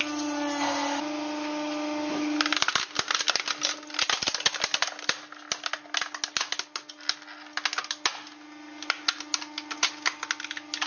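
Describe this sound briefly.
Hydraulic press pump humming steadily.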